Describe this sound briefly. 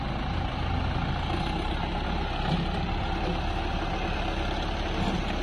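Diesel engines of a JCB 3DX backhoe loader and farm tractors running steadily as the backhoe works its hydraulic arm.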